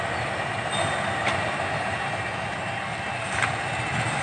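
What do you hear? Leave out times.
KAI CC206-class diesel locomotive running as it rolls slowly forward hauling loaded ballast hopper wagons, a steady engine and wheel rumble.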